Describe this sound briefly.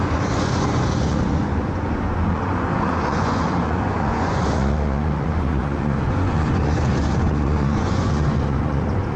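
Car driving on a road: a steady low rumble of road and engine noise, with a higher hiss that swells and fades several times.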